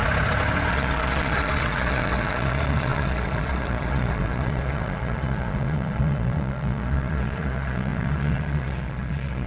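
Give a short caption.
1994 Toyota Dyna 250 fire truck's 14B 3.7-litre diesel engine running steadily.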